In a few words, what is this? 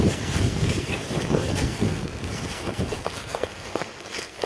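rustling brush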